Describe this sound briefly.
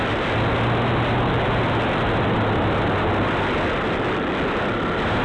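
Motor and propeller of a Wilga RC model plane heard through its onboard camera: a loud, steady rushing noise with a faint wavering whine.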